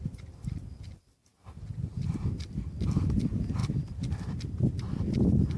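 Hoofbeats of a young Quarter Horse colt moving around its handler on a lead line in deep arena sand: dull, irregular thuds, with a brief lull about a second in and growing louder after it.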